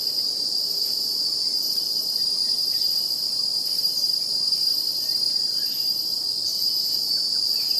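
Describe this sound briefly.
A steady, high-pitched insect drone holds one pitch throughout and swells slightly now and then. A fainter, pulsing, higher tone runs above it, and faint scattered chirps sit beneath.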